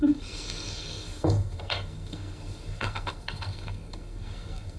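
Metal fork and knife clicking and scraping on a wooden cutting board while cutting and scooping scrambled eggs: a few separate light taps spread through.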